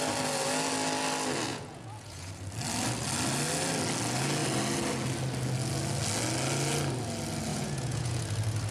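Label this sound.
car engine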